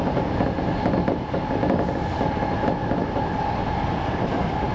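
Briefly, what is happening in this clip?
Tōyō Rapid 2000 series electric commuter train running at speed, heard from inside the driver's cab: a steady rumble of wheels on rail with a held steady tone over it.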